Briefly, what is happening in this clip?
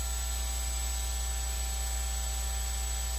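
Steady electrical hum and hiss with a thin high whine, unchanging throughout, with no sound from the arena itself.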